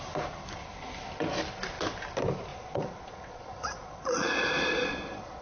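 Sharp clicks and knocks from hands and a tool working on the plastic joystick housing and wiring harness connector of a snowblower control panel, about five over the first three seconds. About four seconds in comes a steady whine lasting about a second.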